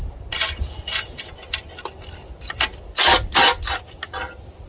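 Cordless power tool worked on the rocker area of a Caterpillar 3406B cylinder head: scattered ticking clicks of the tool and metal, with two short runs of the tool, the louder one a little past halfway.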